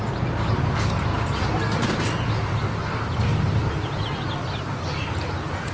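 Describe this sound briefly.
Free-ranging chickens calling and clucking.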